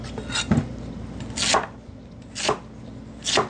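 Kitchen knife cutting through a Korean radish (mu) and striking a wooden cutting board: four main cuts about a second apart.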